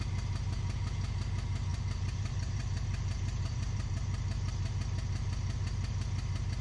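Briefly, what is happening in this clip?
Alsthom diesel-electric locomotive engine running loudly and steadily with a deep, fast, even throb. The uploader calls the sound strange; it comes with heavy black exhaust smoke, cause unknown.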